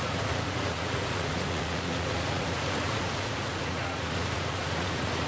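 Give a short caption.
Choppy waves washing and splashing at the shoreline, mixed with wind rushing over the microphone: a steady, even roar with no breaks.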